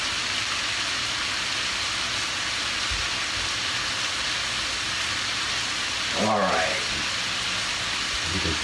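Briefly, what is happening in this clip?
Crumbled sausage and onions sizzling steadily in a stainless steel skillet.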